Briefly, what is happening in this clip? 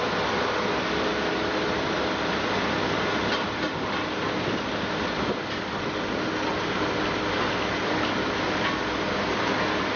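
Heavy diesel construction machinery running steadily: a bored-pile drilling rig and a concrete truck mixer working side by side. The level dips briefly a few times.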